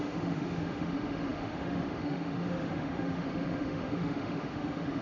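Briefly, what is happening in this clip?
Steady hum of a car assembly plant floor: machinery and ventilation noise with a few constant tones underneath, even throughout with no distinct events.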